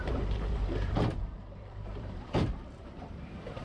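Fibreglass boat hull slapping on the swell: two sharp slaps about a second and a half apart, over a low rumble that eases off after about a second.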